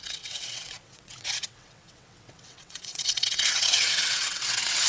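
Press-and-seal plastic wrap being peeled up off a paint-mask stencil: a few short crackling pulls, then a longer, louder peel from about three seconds in.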